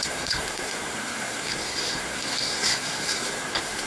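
Small pieces of clear tape being torn off a desk dispenser and pressed down, with crinkling of carbon paper strips, giving a few sharp clicks (the loudest about half a second in) and scattered softer ticks.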